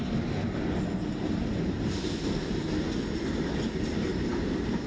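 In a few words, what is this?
freight train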